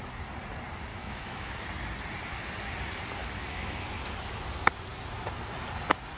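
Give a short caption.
Road traffic: a vehicle passing.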